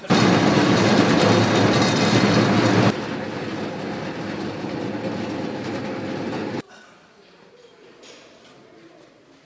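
Heavy construction equipment running: a very loud, harsh machine noise for about three seconds, then Caterpillar compact track loaders' diesel engines running more steadily, cutting off suddenly a little before the end.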